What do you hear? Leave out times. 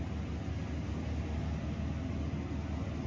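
Steady low mechanical hum with an even noise over it, unchanging throughout.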